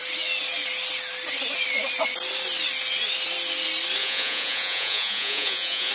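Hand-held electric disc sanders running against teak boards: a steady high hiss of sanding, with the motor whine wavering up and down in pitch as the sanders are pressed and moved over the wood.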